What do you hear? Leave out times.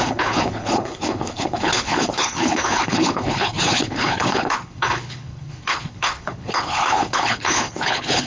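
Repeated rasping strokes of a small hand plane shaving curls off the edge of a wooden sword blank.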